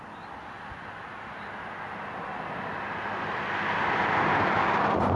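A vehicle passing by: a rushing noise grows slowly louder, peaks about four and a half seconds in, then starts to fade.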